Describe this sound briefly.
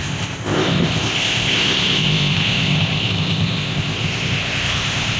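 Street traffic on a wet, flooded road: motorcycle and rickshaw engines running past over a steady hiss of tyres on wet tarmac.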